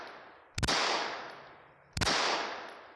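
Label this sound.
pistol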